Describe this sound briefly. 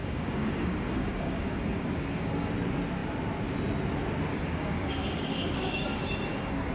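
Steady crowd and traffic noise on a busy elevated train-station walkway.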